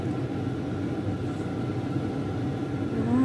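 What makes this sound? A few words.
woman humming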